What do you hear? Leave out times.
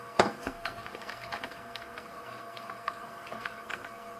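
Fingers tapping at a computer while aligning text.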